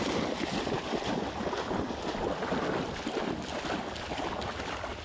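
A retrieving dog bounding through shallow floodwater, with a continuous run of irregular splashing.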